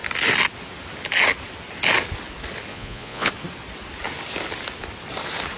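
A zipper pulled in three quick, short strokes, followed by faint rustling.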